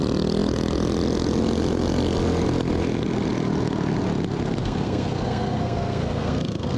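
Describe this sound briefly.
Predator 212cc single-cylinder mini bike engine running hard under racing load, its pitch rising and falling again and again as the throttle is opened and backed off.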